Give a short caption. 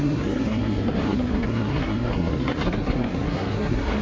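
Motorcycle engine running at road speed under heavy wind rush on the microphone, its low drone drifting slowly up and down in pitch with the throttle.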